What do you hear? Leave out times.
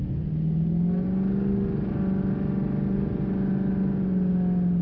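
Plow truck's engine running under a steady low rumble of driving on a snowy road.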